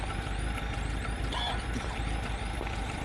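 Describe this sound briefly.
A van's engine running at idle, a steady low hum.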